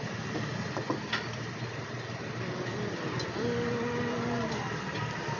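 Street-stall cooking ambience: a steady low rumble, with a few light metallic clicks about a second in, typical of a spatula on a flat iron griddle. A steady hum-like tone holds for about a second a little past the middle.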